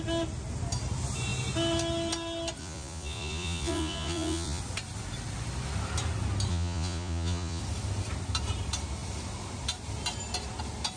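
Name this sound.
spatula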